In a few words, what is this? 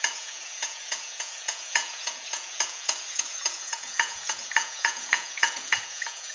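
egg beating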